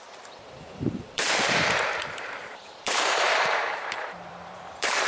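AR-15 rifle firing 5.56mm blank rounds, three single shots a little under two seconds apart, each a sharp crack followed by a decaying echo.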